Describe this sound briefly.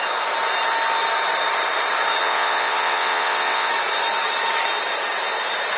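Nilfisk UHB 51-1500 high-speed floor burnisher running, its round pad spinning on a polished concrete floor: a steady whirring hiss with a thin, constant whine.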